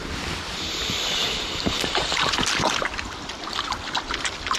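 A hooked grayling splashing and sloshing at the surface of a small stream pool as it is played toward the net. Scattered sharp clicks, busiest in the middle, run over a steady wash of water.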